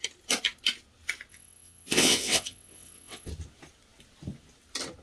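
Light clicks and taps of small makeup items being handled and set down, with a brief rustle about two seconds in.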